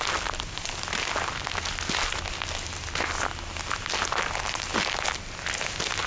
Sound effects > Human sounds and actions
GRAVEL WALK 02
Some steps on small gravel / dust road at night. low level ambient sounds also discernible. Unprocessed sound made with Zoom recorder